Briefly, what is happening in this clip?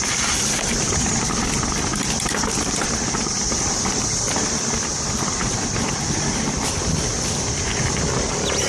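2022 YT Capra full-suspension mountain bike descending a rocky dirt downhill trail: tyres crunching over dirt and rock with the frame and parts rattling.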